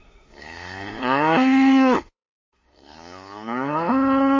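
A cow mooing twice. Each moo lasts about two seconds, rises in pitch, then holds level and cuts off abruptly.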